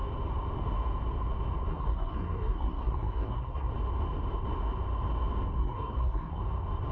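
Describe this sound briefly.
Motorcycle riding at a steady speed, heard from an onboard microphone: a constant drone of engine, wind and road rumble.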